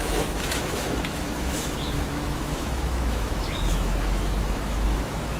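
Outdoor ambience: a few faint bird chirps over a low, steady rumble.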